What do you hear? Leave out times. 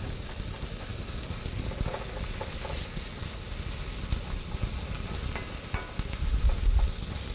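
Spinach, onions and garlic sizzling in oil in a cast-iron skillet while being stirred with a wooden spoon: a steady frying hiss with a few faint taps and scrapes of the spoon against the pan.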